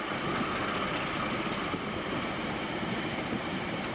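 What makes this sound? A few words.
freight train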